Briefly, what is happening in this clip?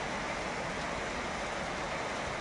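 Heavy rain pouring steadily, a dense, even hiss.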